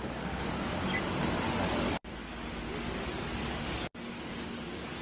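Steady, fairly loud rushing noise of an MRT rail station, with a faint low hum in the second half. It cuts out abruptly for an instant twice, about one and a half and three and a half seconds in, where the recording is spliced.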